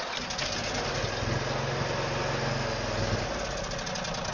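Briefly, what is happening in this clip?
John Deere L120 lawn tractor's 20 hp V-twin engine fires up at once and runs steadily and smoothly. It is running with the ignition wires to the safety switches disconnected, which bypasses a faulty safety switch that had been killing the spark. A new fuel pump is fitted, and the engine runs smoothly.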